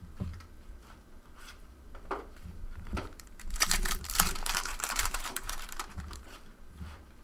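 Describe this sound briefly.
Foil trading-card pack wrappers crinkling and tearing as packs are opened, with cards shuffled and handled between the bursts.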